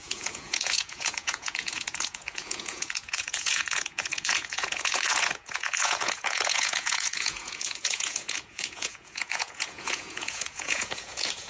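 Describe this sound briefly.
Clear plastic card sleeves crinkling and rustling in the hands as a stack is handled and separated.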